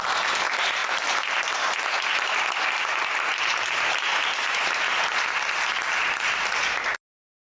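Audience applauding, many hands clapping steadily, then cut off suddenly about six and a half seconds in.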